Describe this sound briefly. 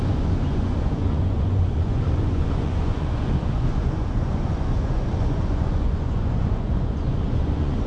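Steady wind and road noise from a moving car, heavy at the low end, with wind buffeting the microphone.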